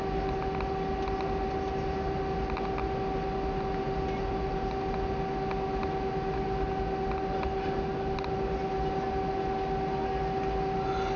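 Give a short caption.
Airbus A319 cabin noise while taxiing after landing: a steady drone with a constant low hum and a rumble from the moving aircraft, with a few light knocks.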